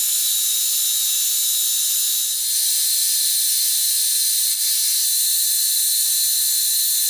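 Horizontal milling machine cutting into a steel train rail with a carbide-tipped cutter: a steady high hiss of the cut, with several steady whining tones over it.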